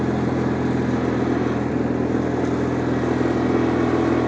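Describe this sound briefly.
Small engine running steadily at a constant speed.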